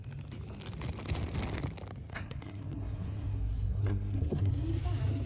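Handling noise as items on a shop shelf are picked up: rustling of plastic packaging with many light clicks and rattles, over a low steady hum.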